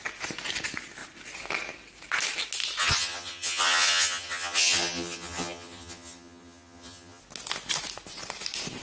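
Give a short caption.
Clear plastic toy bag and glossy paper instruction leaflet from a Kinder Joy capsule crinkling as they are handled and unfolded.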